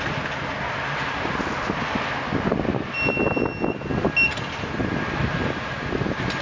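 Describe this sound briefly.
Rail crane running steadily during a lift, with scattered metallic clanks and short high squeals coming and going.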